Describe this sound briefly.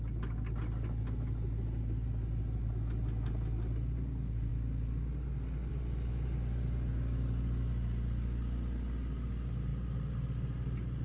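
Sany excavator's diesel engine running steadily.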